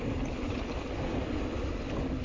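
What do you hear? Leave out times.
Mountain bike rolling down dry dirt singletrack: tyres running over the hardpack with wind rushing on the camera microphone and a steady hum underneath.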